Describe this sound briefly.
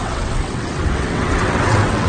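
Beef and bell-pepper skewers sizzling on a tabletop grill: a steady crackling hiss, with one sharp click late on.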